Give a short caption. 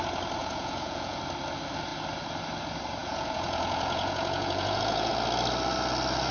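Belarus 510 tractor's diesel engine running hard under load.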